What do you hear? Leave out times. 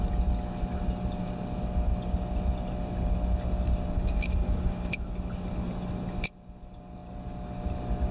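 Bubbling and trickling water from an aquarium's air-driven sponge filter, its lift tube breaking bubbles at the surface, over a steady low hum.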